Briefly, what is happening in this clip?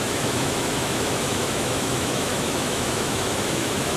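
Waterfall rushing.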